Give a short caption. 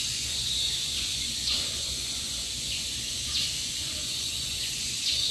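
Forest insects droning steadily at a high pitch.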